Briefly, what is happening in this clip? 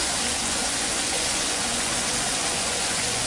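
Steady hiss of running water, even and unbroken.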